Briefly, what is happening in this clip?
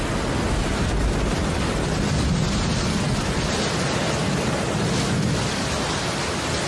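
Heavy rain falling steadily.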